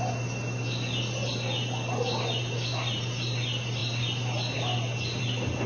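A bird repeating a short, high, falling call note about twice a second, starting about a second in and stopping shortly before the end, over a steady high-pitched tone and a low hum.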